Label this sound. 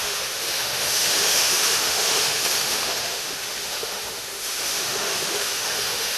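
sea waves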